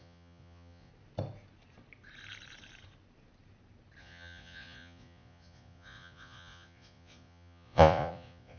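An aerosol spray can hissing in three short bursts onto a cracked phone display to clean it. There is a sharp knock just before the first burst, and a louder knock about a second after the last.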